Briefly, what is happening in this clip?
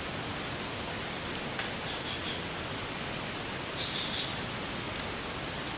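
Steady, unbroken high-pitched drone of an insect chorus, with a few faint short chirps now and then.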